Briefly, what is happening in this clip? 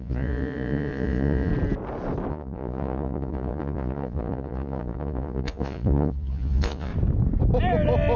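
Wind buffeting the microphone over choppy sea water around a low layout boat.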